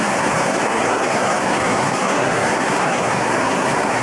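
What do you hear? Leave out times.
Swollen River Calder in flood, a steady loud rush of churning brown water surging through and against a stone bridge.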